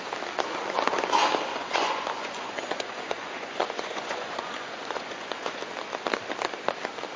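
Steady rain falling on wet pavement and umbrellas, with many sharp drop taps close by and a brief louder swell about one and a half seconds in.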